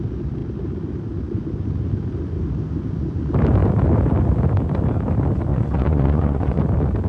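Wind buffeting the microphone on a moving pontoon boat, a low rumble that turns louder and harsher about three and a half seconds in.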